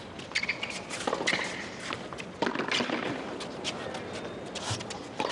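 Tennis ball and shoes on a hard court: scattered sharp taps, about a dozen, over a low stadium background.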